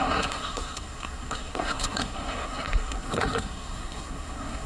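Fishing pliers and a lip grip clicking and clattering as they are handled over a landed fish on a wooden boat, with a louder knock about three and a half seconds in.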